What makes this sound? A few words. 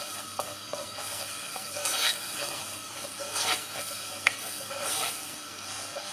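stirring roux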